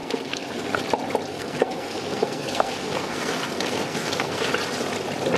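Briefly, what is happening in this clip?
Chicken and tomato curry sizzling and bubbling in ghee in a hammered copper karahi as it is stirred with a wooden spatula, a steady crackle of small pops.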